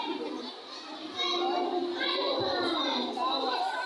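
A crowd of young children chattering and calling out, many voices overlapping, growing louder about one and a half seconds in.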